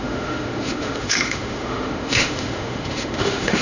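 Handling sounds of a plastic power adapter with its cord and a cardboard box: a few short clicks and rustles near the middle, over a faint steady hiss.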